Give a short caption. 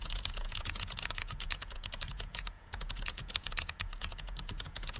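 Two-handed typing on a white computer keyboard with flat, separated keys.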